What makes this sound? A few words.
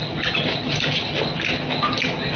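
chewing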